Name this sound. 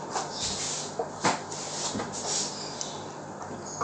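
water tap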